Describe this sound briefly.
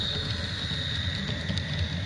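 HO-scale model Tri-Rail train running past: the locomotive's small electric motor and gearing give a high whine that swells as it comes close, over a steady low hum.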